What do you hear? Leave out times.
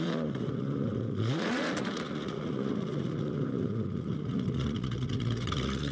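2010 Ford Mustang GT's 4.6-litre V8, fitted with Hot Rod Cams camshafts, idling loudly.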